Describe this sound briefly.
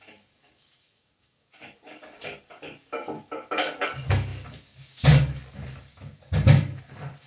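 A bathroom sink tap runs onto a ceramic basin as it is scrubbed with a sponge and rinsed, with a few sharp knocks against the sink.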